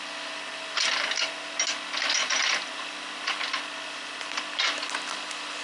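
Takeuchi mini excavator working with its engine a faint, steady drone. Irregular clusters of sharp clicks and clatters come over it, the sharpest just before five seconds in.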